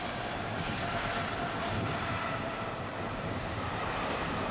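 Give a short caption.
Airbus A321 jet engines on approach and landing.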